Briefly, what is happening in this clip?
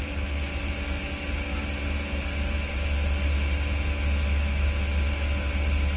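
Steady flight-deck noise of an Airbus A319 in its climb after takeoff: a low, even hum with a steady rush of air and a few faint steady tones above it.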